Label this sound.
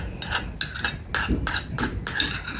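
glass bowl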